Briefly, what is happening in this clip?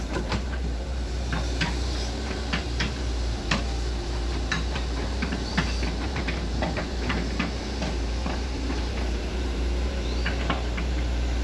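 Hitachi ZX110MF excavator's diesel engine running steadily while the bucket digs and scrapes mud, with irregular sharp knocks and clanks from the working bucket and arm.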